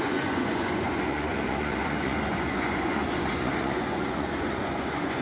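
Loud, steady rumble of motor vehicles, with a low hum underneath and no distinct strokes or rhythm.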